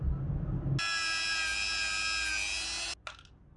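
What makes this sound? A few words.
whine and nuts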